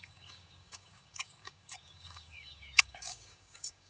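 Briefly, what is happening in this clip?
Close-up chewing and wet mouth clicks of a person eating braised pork offal.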